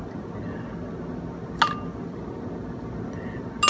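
Metal spoon clinking against a dish while scooping whipped coffee foam: one sharp clink about two seconds in, then two more close together near the end, each with a short ring.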